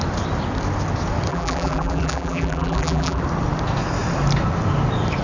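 Light scattered crinkles and ticks of paper and sticky tape being handled and pressed around a plastic drinking straw, over a steady low background noise.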